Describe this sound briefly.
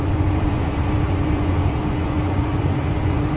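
Steady machinery hum: a low rumble and hiss with one constant humming tone, unchanging throughout.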